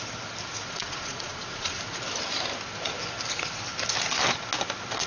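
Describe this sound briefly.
Handling noise from a VHS cassette's plastic tape reel and shell: scattered light clicks and taps.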